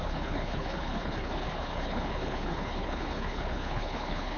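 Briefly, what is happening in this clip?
2000 Mack DM690 concrete mixer truck's diesel engine idling steadily.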